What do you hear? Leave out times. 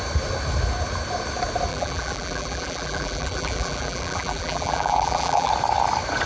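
Liquid being poured into a container.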